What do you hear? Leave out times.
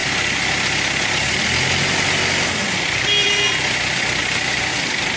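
Diesel engine of an ACE pick-and-carry mobile crane running steadily as it holds a heavy steel hot-press frame on its hook.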